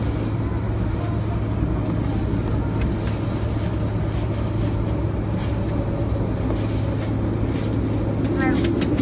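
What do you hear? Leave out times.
Steady cabin noise of an Airbus A330-200 heard from a window seat beside the engine: its Pratt & Whitney PW4168A turbofans running at idle with a constant low hum, and the airflow hissing underneath.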